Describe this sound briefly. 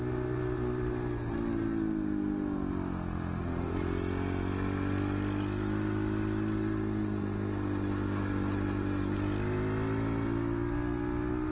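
Single-cylinder engine of a Keeway RKS motorcycle under way, its pitch rising and falling again and again as the rider accelerates and eases off through a lap of bends and straights.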